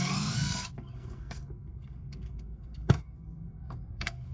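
Cordless Craftsman impact driver running in one burst of just under a second, backing a screw out of a drawer slide, followed by a few sharp clicks and knocks of handling over a low hum.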